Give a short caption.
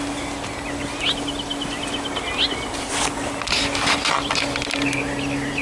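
Dawn chorus of songbirds, many short chirps and trills, over a faint steady low hum.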